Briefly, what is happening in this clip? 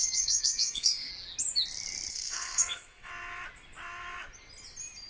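Several songbirds singing together, a busy mix of fast high trills and chirps overlapping throughout.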